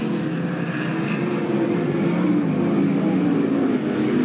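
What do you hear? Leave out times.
A pack of non-wing sprint cars racing on a dirt oval, several V8 engines revving up and backing off as they go through the turns. The engine notes keep rising and falling and the sound stays loud throughout.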